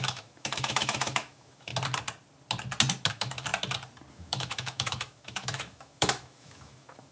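Computer keyboard typing in quick bursts as a command is typed, then a single sharp key press about six and a half seconds in.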